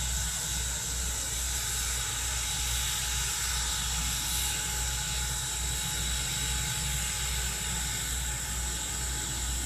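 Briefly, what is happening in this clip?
Steam locomotive standing at idle: a steady hiss with a fast, even low throbbing underneath and a few fixed high tones, unchanging throughout.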